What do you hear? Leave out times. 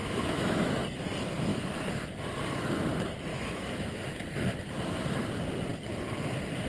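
A steady, wavering rushing noise with a few faint clicks. This is skis shuffling and sliding over the Snowflex artificial ski surface, mixed with wind on the microphone.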